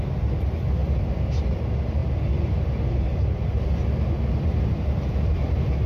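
Steady low rumble of a truck engine and tyre noise from a lorry driving at a constant speed, heard from inside the cab.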